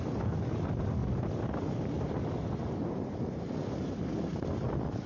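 Motorcycle on the move: steady wind buffeting the microphone over the running engine as it rides along a gravel road.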